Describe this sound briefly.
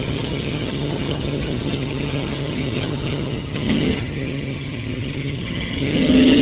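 Dirt bike engines revving hard, the pitch rising and falling quickly with the throttle.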